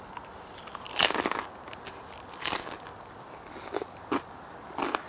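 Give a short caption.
A person biting into and chewing a piece of toasted baguette.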